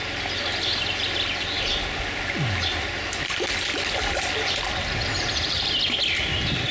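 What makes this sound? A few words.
birds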